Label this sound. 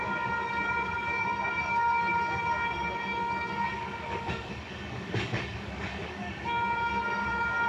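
train horn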